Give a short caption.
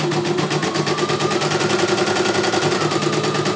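CNY E900 computerised embroidery machine stitching a design: a fast, steady run of needle strokes, with a motor whine that steps up and down in pitch.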